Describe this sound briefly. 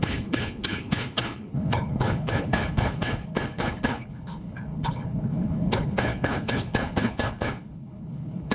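Hammer blows on a steel pin punch, driving a rusted rivet out of an old brick carrier's handle clamped in a vise.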